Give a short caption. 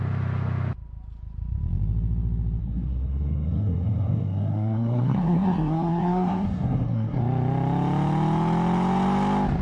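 2008 Subaru Impreza WRX STi's turbocharged flat-four engine, breathing through an SPT cat-back exhaust, accelerating through the gears in two runs. The pitch climbs steadily and drops sharply at each upshift, with a steady cruise between the runs.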